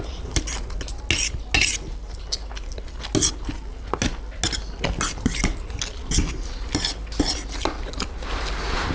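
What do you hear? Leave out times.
Metal forks scraping and clinking on plates as two people twirl and eat chowmein noodles at speed, with slurping mouth sounds among the irregular clicks.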